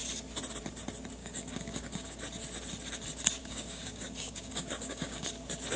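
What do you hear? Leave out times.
Pilot RexGrip mechanical pencil writing on lined paper: the lead scratches quietly across the page in short strokes with small ticks, over a faint steady low hum.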